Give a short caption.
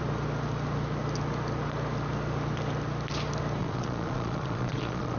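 Log bonfire burning.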